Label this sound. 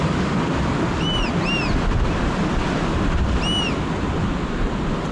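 ocean surf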